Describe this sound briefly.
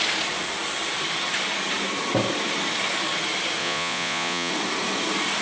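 Dyson V11 Absolute Extra cordless stick vacuum running steadily: an even rushing noise with a faint high-pitched tone.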